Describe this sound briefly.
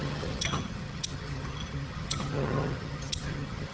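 Metal utensils (tongs, scissors and a ladle) clinking and scraping against ceramic bowls and a large aluminium soup pot, in scattered sharp clicks and taps, over a steady low rumble.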